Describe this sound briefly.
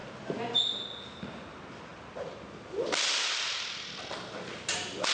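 A whip being lashed.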